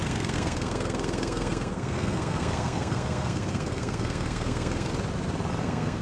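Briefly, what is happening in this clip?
Go-kart engine running steadily under way.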